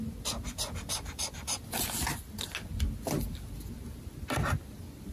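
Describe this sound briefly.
Chisel tip of a Stabilo Boss highlighter scratching across notebook paper in a run of quick short strokes.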